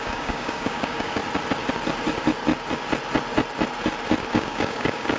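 EM Smart Basic 1 fibre laser engraving into a metal block: rapid sharp pulses, about four or five a second, over a steady hum, growing stronger about one and a half seconds in.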